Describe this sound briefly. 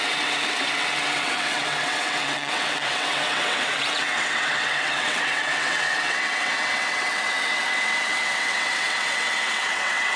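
RepRapPro Ormerod 3D printer running a print: a steady fan whir with stepper motors whining at steady pitches that shift now and then as the print head moves.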